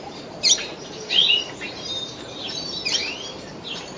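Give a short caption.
Caged double dilute red siskin singing: a series of short chirps and warbled phrases.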